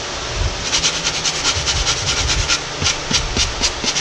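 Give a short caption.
Hand sanding of a plastic helmet part with a sanding sponge block.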